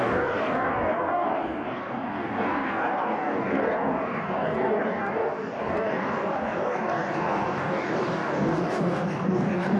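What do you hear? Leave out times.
General Dynamics F-16 Fighting Falcon's Pratt & Whitney F100 turbofan running at high power with the afterburner lit. It makes a loud, continuous jet roar with sweeping, phasing tones that rise and fall as the aircraft manoeuvres overhead.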